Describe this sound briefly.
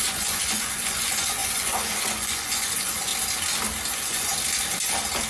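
Schwinn Airdyne fan exercise bike being pedalled: its bladed fan wheel gives a steady rush of air, with a faint hum from the drive.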